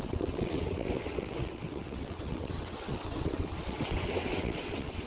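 Wind buffeting the phone's microphone over the wash of small waves on the sea.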